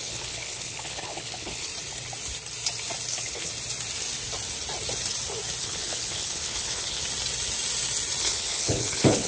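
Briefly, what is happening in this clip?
Chicken and vegetables sizzling on a hot Blackstone steel flat-top griddle, a steady high hiss.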